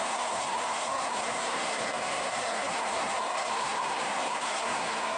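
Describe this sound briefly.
Large airliner turbofan engine running during an engine-wash run, which blows out the loosened dirt and dries the engine.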